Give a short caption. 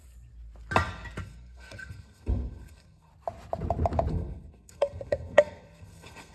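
Hand work on small cast-iron engine parts on a workbench: metal parts knocking and clinking now and then.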